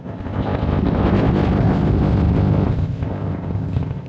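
Air rushing over a body-worn camera's microphone in tandem skydiving freefall, a loud steady roar that builds over the first second and eases off near the end as the parachute opens and the fall slows.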